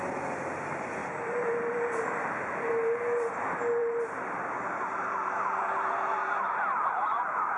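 Fire truck sirens sounding as engines pass on a response. About one and a half to four seconds in come three short horn blasts, then fast rising and falling siren sweeps take over and run on.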